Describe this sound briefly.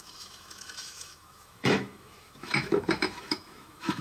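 Small metal spreader knife clinking and scraping against a ceramic plate while spreading frosting around a cake's edge: irregular light taps and scrapes.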